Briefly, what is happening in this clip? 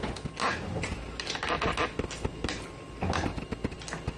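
Close-miked chewing and lip-smacking of skewered fried Filipino street food such as fish balls and kwek-kwek.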